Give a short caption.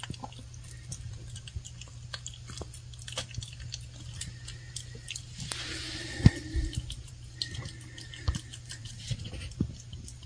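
A kitten eating wet cat food from a bowl.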